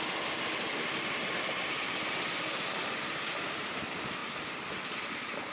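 Riding lawn mower driving away on a gravel path, its engine and tyre noise steadily fading as it moves off.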